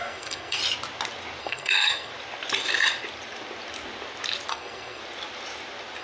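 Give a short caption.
Spoon and fork clinking and scraping against a ceramic plate and a glass bowl while eating, in scattered sharp taps.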